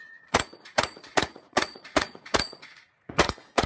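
A .38 Super compensated race pistol firing a rapid string of about ten shots at steel plates, with a short pause a little after three seconds. Several shots are followed by the ringing ding of a struck steel plate.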